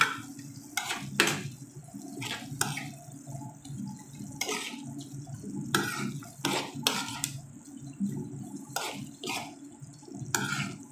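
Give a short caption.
Chayote, tomato and onion simmering in a little water in a nonstick frying pan, with a metal spoon stirring through it: wet sloshing and irregular sharp clicks of the spoon against the pan, over a low steady hum.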